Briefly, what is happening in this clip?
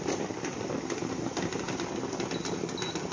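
An induction cooktop runs under a steaming idli pot, a steady whirring hum with scattered light clicks.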